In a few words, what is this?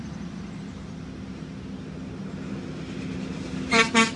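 truck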